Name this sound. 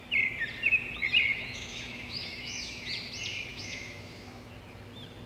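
bird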